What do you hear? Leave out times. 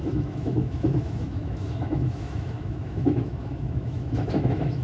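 Electric train running along the line, heard from inside the car: a steady low rumble of wheels on rails.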